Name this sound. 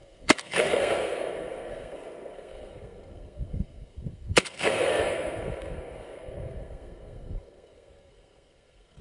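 rifle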